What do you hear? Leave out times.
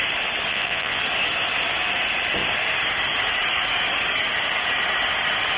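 Steady hiss and hum of factory machinery running on a polyurethane foaming line, holding at an even level throughout.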